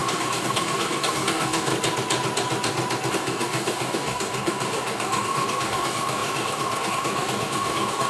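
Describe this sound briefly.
CNY E900 computerized embroidery machine stitching a design: rapid, even needle strokes over the steady whine of its motor.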